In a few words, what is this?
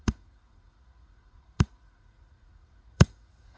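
tap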